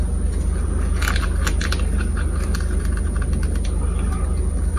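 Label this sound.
clicks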